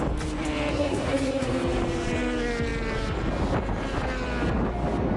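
Race vehicle engines running hard on the circuit, several engine notes slowly falling in pitch, over heavy wind buffeting the microphone.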